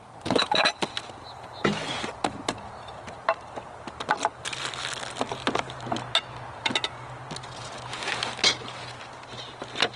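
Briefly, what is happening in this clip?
Tableware and a bottle being packed into a woven wood-splint picnic basket: irregular knocks and clunks as things are set down and the basket's wooden lid is opened and shut.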